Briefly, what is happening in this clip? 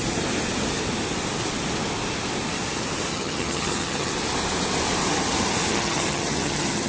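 Small waves breaking and washing over the shallows onto the sand: a steady rushing noise that swells only slightly.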